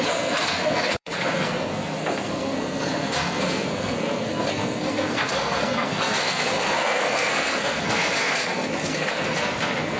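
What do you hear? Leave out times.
JCB backhoe loaders' diesel engines running under load while their buckets break up concrete, with repeated knocks and crashes of falling rubble.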